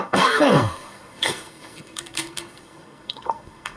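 A man coughing hard twice, about half a second apart, with a rough, throat-clearing edge. After that come a few faint clicks and taps.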